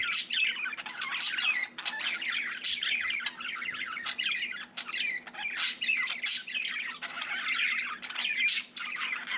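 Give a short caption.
Budgerigar chattering and warbling non-stop, the run of chatter broken by many sharp clicks and squawks.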